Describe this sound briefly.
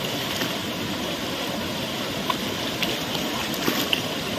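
Steady rush of river water, a loud even hiss.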